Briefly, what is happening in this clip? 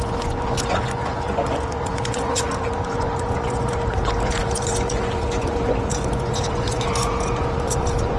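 Water lapping and splashing irregularly against a boat hull on a river, over a steady low rumble and a steady hum.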